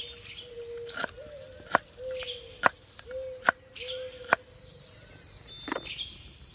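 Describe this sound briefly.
Cleaver knocking sharply on a wooden chopping board as lemongrass and garlic are sliced.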